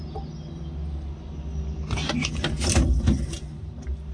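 Steady low hum of the mini-truck's engine idling. A few sharp clicks and knocks come about two to three seconds in, from the Royce SWR meter being handled and its calibrate knob set for the forward reading.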